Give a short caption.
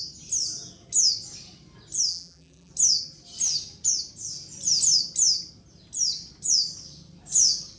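Female white-eye (pleci) calling.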